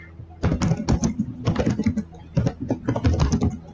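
Typing on a computer keyboard: faint, quick runs of keystrokes as a new folder's name is entered.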